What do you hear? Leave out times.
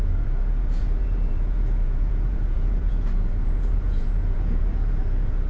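Double-decker bus heard from on board: the steady low rumble of the bus running.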